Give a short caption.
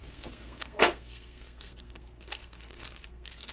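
Foil wrappers of 2017 Panini Playoff Football card packs crinkling and tearing as the packs are handled and ripped open, with irregular rustles and clicks and a few light knocks.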